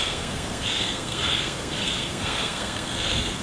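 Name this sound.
breathing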